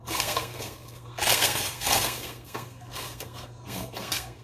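Baked fries being pushed and flipped around on a baking tray: irregular scraping and rustling, loudest a little after the first second, over a steady low hum.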